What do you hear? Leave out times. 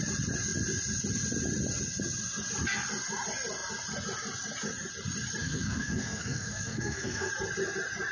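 Steady machinery noise.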